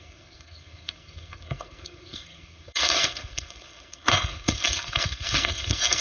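A homemade large knife blade strikes wood once with a sharp crack, about four seconds in, after a brief rustle of dry leaves. Footsteps then crunch through dry leaf litter.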